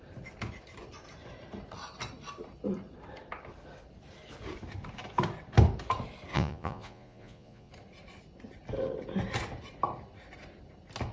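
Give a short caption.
Hands fitting a drive belt onto the lower pulleys of an Ideal Automatic sewing machine: scattered knocks, clicks and rubbing of the belt and metal and plastic parts.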